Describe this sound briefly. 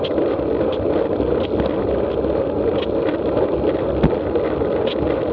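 Steady wind and tyre noise picked up by a camera mounted on a road bike riding at about 22 to 26 mph.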